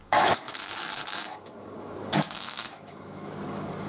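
Steel workpiece and pipe-ring pieces being handled, giving two short bursts of metallic scraping and clinking, the first about a second long and the second briefly past the middle.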